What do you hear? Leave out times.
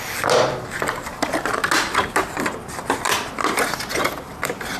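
Knife blade cutting through a glued stack of thin styrene strips on a wooden board, with pieces handled on the table: an irregular run of sharp clicks and scrapes.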